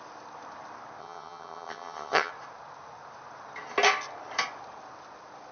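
The cast-iron door of an old coal stove being swung and knocked against the stove body, three metal clanks with a short ring; the second, about three and a half seconds in, is the loudest. The door has no latch, so it knocks loosely.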